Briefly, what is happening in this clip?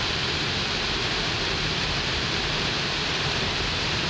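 Steady rushing of the churning propeller wash in a river cruise ship's wake, with the low, even hum of the ship's engine underneath.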